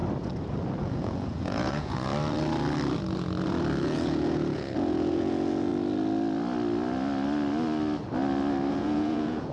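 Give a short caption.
Motocross bike engine heard from on board, revving up and falling back as the rider works the throttle and shifts through the gears, with wind and ground noise underneath.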